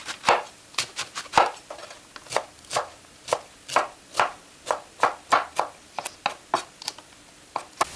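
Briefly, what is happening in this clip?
Kitchen knife chopping on a cutting board.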